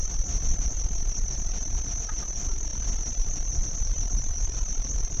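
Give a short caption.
Insects calling in a steady high-pitched drone, with a low rumble underneath.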